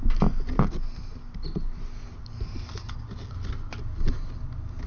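A knife sawing and scraping at a pumpkin's rind in irregular small scratches and clicks, over a low steady rumble. The blade is being worked with its wrong side, so it scrapes rather than cuts.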